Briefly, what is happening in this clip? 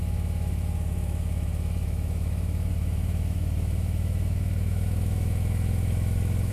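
Motorcycle engine heard from the rider's seat.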